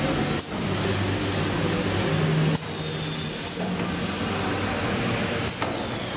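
GH-6030AH sleeve sealer and SF-6040E shrink tunnel running with a steady mechanical noise. A sharp click comes about every three seconds, and the later ones trail off in a brief high whine that falls in pitch, in time with the sealer's wrapping cycle.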